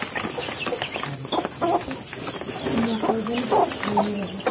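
Chickens clucking among other birds chirping, over a steady high-pitched hiss.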